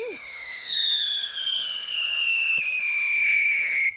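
Cheap ground fountain firework spraying sparks with a loud whistle that falls steadily in pitch and cuts off suddenly near the end.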